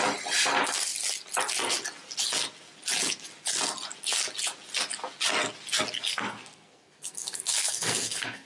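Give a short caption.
A knife sawing through a tray of freshly baked, crisp layered börek pastry, making rapid crackling crunches.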